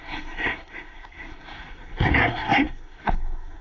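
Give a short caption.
Muffled underwater sound through a camera housing: water rushing and rustling with irregular knocks.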